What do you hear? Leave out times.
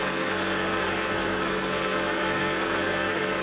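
Milling machine running steadily while an end mill helically mills a thread groove into a silver-steel gear-hob blank. A constant machine hum with several fixed tones under the cutting noise, with no change in speed or load.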